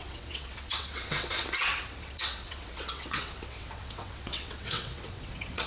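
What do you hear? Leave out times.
Close-miked eating of boiled blue crab: shells cracked by hand and meat sucked and chewed. It comes as several bursts of crunching, cracking and wet smacking with quiet gaps between.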